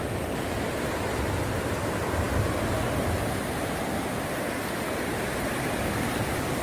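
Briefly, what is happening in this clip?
Floodwater rushing fast through a flooded street, a steady heavy rushing and splashing after torrential rain.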